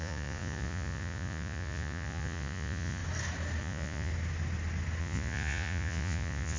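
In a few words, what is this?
engine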